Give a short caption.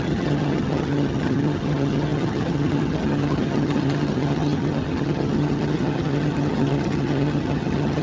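Steady cabin roar of a Boeing 767-300 in flight, heard from a window seat over the wing: engine and airflow noise with a faint high whine held at one pitch.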